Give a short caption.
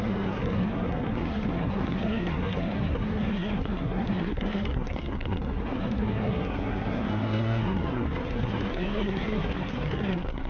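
1985 Suzuki GS700ES motorcycle's air-cooled inline-four running under way at parade pace.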